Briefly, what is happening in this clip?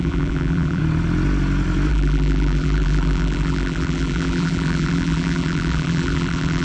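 BMW S 1000 R's inline-four engine running steadily at an even pace while riding, its pitch holding nearly constant.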